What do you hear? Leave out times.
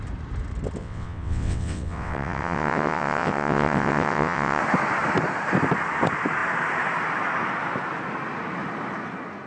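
Car engine and road rumble heard inside the cabin while driving, with scattered clicks.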